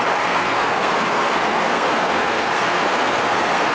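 Steady, even hiss with nothing else over it: the background noise of a sermon recording between sentences.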